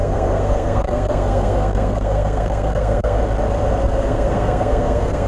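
BMW adventure motorcycle cruising at about 70 km/h, a steady, even mix of engine and road noise heard from the rider's seat.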